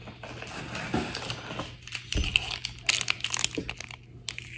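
Plastic snack and candy wrappers crinkling as they are handled and lifted out of a cardboard box, in faint, irregular crackles.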